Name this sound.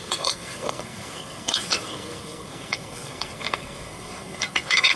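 camping stove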